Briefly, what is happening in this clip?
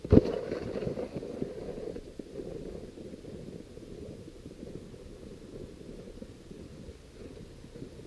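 A snowskate and boots on hard-packed, below-freezing snow heard from close to the surface: low scraping and rumbling.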